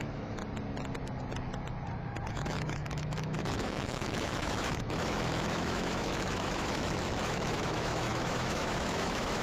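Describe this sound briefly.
A car engine under hard track driving, heard from inside the cabin through an oversensitive microphone, so loud that it distorts.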